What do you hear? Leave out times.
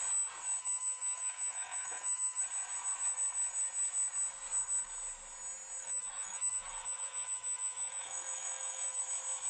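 Hydraulic pump and electric drive motors of a radio-controlled skid-steer loader model with real hydraulics, whining steadily while it drives and works its lift arms, the pitch bending up and down in places as the load on the pump changes.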